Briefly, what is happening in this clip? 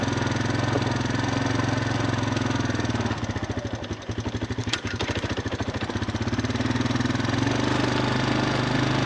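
Honda Foreman 450 ATV's single-cylinder engine starting up and running steadily.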